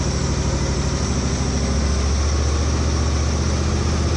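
Briggs & Stratton 24 hp V-twin engine of a Husqvarna GT52XLSi lawn tractor idling steadily without surging, its carburetor jets freshly fitted with new O-rings, which cured the hunting idle.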